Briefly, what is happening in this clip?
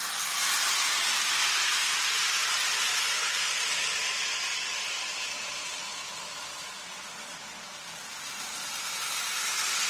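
Lionel O-scale toy steam locomotive and five freight cars running on three-rail track: a steady whirring rumble of the electric motor, gears and wheels on the rails.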